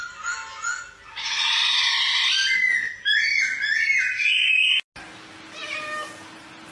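A domestic cat making a quick series of short, high chirping meows, with a hissy stretch in the middle. The sound cuts off suddenly about four and a half seconds in, and a quieter faint meow or two follows.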